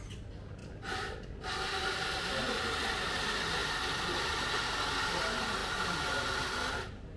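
Carimali electric coffee grinder grinding espresso beans: a brief burst just over half a second in, then a steady motor whirr for about five seconds that stops sharply near the end.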